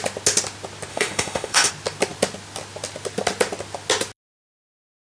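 Fast typing on a computer keyboard: a quick, uneven run of key clicks over a faint low hum, cutting off abruptly about four seconds in.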